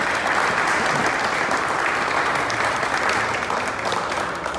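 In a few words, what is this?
crowd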